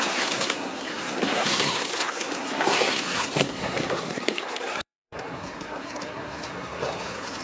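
Feet wading through shallow seawater over sand, splashing and sloshing in irregular bursts. The sound cuts out briefly about four and a half seconds in, then gives way to a steadier rush of shallow water.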